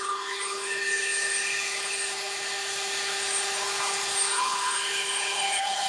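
SKIL fixed-base router in a benchtop router table running at speed with a steady high whine, as pine pieces are pushed along the bit to shape their edges.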